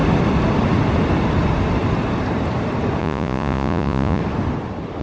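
Steady rush of wind on the microphone mixed with ocean surf breaking on the beach, dipping briefly near the end.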